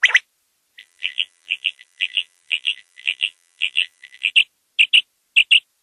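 Common quail calling: two loud calls near the start, then a run of short, sharp notes in pairs, about two pairs a second. A short, rougher sound comes right at the end.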